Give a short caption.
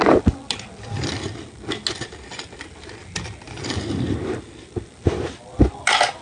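Plastic toy figures and playset pieces being handled, with scattered clicks and two bursts of clatter and rustling.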